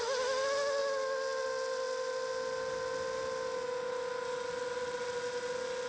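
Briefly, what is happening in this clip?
Small FPV drone's electric motors and propellers whining, heard through its onboard camera.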